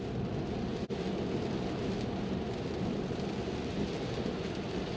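Steady road noise inside a Tesla's cabin while driving in the rain: tyres hissing on the wet road, mixed with rain on the glass roof and windshield.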